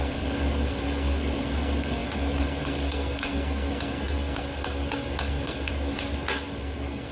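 Farrier's driving hammer tapping horseshoe nails through a steel shoe into a horse's hoof wall: a quick, uneven run of sharp taps, about three or four a second. The taps start about one and a half seconds in and stop about six and a half seconds in, over a steady background hum.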